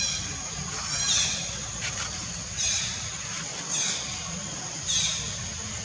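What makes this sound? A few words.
animal call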